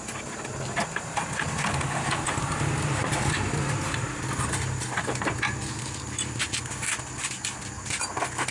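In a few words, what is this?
hand tools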